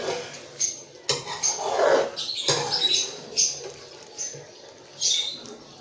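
Metal spoon scraping and knocking against a metal karahi as chicken pieces are stirred with ginger-garlic paste, in irregular strokes with a light metallic ring.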